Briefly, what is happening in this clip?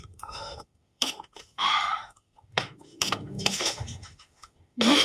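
A person eating hot noodle soup: several short slurps and sips between chewing, with a few clinks of a fork against the bowl.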